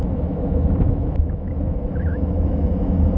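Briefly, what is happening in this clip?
Steady rush of wind and tyre rumble from a road bike descending fast on asphalt, picked up by a handlebar-mounted action camera, with a few brief knocks.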